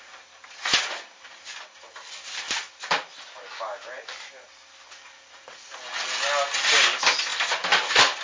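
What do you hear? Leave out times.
Chimney inspection camera knocking and scraping against the inside of a corrugated metal flue liner as it is lowered, in a string of irregular sharp knocks and rubs.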